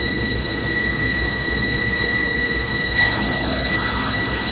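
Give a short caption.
Table saw running steadily with a constant high whine and hum.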